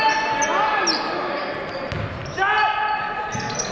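Basketball sneakers squeaking on the hardwood gym floor in repeated short, rising squeals, with voices from players and crowd. There is a single sharp knock about two seconds in, and a burst of squeaks a little later.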